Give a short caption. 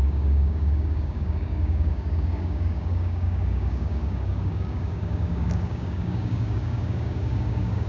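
Amtrak Capitol Corridor train pulling out of the station: a steady low diesel rumble from the F59PHI locomotive pushing at the rear, mixed with the passenger cars rolling over the rails.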